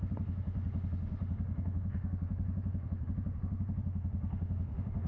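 ATV engine running steadily at low, even revs, with a fast regular pulsing and no revving up or down.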